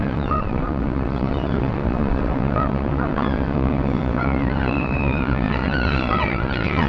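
Waterbirds calling by a lake, with geese honking among them; the calls are scattered at first and crowd together more densely in the second half, over a steady low background noise.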